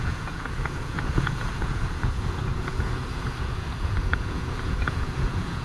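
Small open motorboat running at speed: a steady low rumble of motor, wind and water on the microphone, with scattered light ticks.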